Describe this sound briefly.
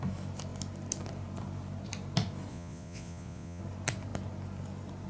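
Small plastic Lego pieces being handled and pressed together, giving a dozen or so light, irregular clicks.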